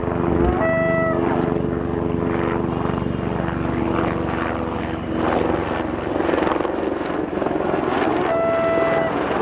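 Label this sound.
helicopter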